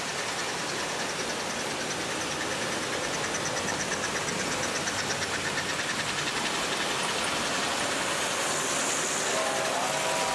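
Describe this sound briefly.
S-gauge model train running on the layout's track, a steady rolling rush of wheels and motor.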